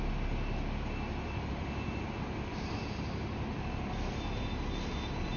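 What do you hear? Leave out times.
Steady running noise heard from aboard a Hong Kong double-decker tram, mixed with street traffic.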